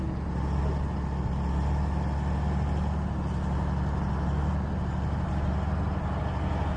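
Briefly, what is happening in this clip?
Bulldozer's diesel engine running steadily at a constant pitch.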